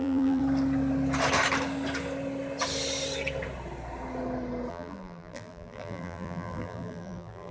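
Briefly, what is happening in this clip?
Bobcat compact track loader's diesel engine running at high revs.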